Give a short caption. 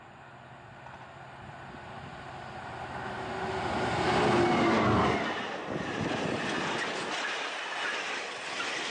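GBRf Class 66 diesel locomotive.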